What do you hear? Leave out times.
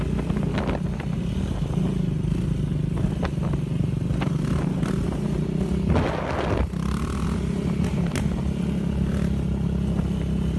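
Sport quad (ATV) engine running at a steady, held pitch through a long wheelie, with scattered knocks and clatter.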